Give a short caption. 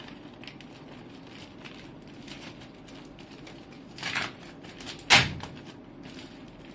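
Plastic courier mailer crinkling as it is slit and pulled open with a snap-off utility knife, with small clicks and rustles throughout.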